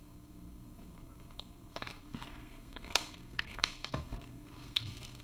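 Close-up mouth sounds and handling of a plastic water bottle just after a drink: a few scattered sharp clicks and short crackles from about one and a half seconds in, over a steady low hum.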